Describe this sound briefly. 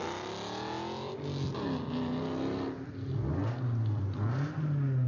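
Car engines revving hard, the pitch climbing and dropping again and again.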